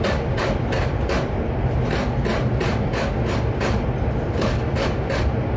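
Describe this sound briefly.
Fresh coconut meat being grated: a half coconut scraped by hand against a serrated grater blade.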